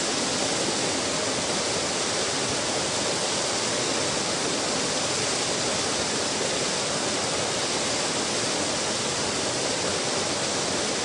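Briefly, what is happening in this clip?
Small waterfall spilling over a stone ledge into a pool below: steady splashing of falling water.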